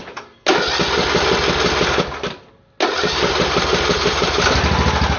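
John Deere S100 riding mower's engine starting and running on a newly fitted battery, coming in three stretches broken by short silences: one fades out just after the start, the next runs about two seconds, and the last starts about three seconds in and keeps running steadily.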